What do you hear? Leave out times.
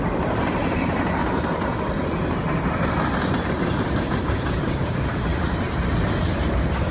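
Freight cars of a long CSX train rolling past close by: steady wheel rumble and clickety-clack over the rail joints.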